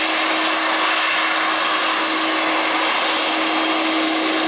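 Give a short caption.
Jet airliner engines running: a loud, steady noise with a high fan whine and lower steady tones.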